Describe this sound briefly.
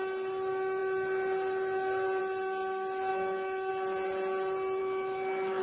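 The two 800 W spindle motors of a mini CNC wood router running at speed: a steady, high-pitched whine over an even rush of noise.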